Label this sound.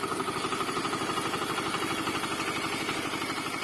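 tiller engine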